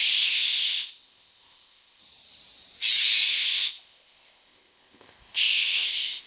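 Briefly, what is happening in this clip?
Bull-headed shrike giving harsh hissing calls at the nest.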